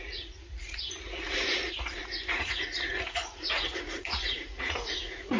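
Wild birds chirping outside, many short high calls one after another. A brief louder sound comes near the end.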